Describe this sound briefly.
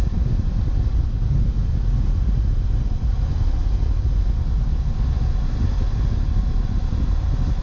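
BMW F700GS's parallel-twin engine running at cruising speed, mixed with a steady low rumble of wind and road noise on the motorcycle's camera microphone.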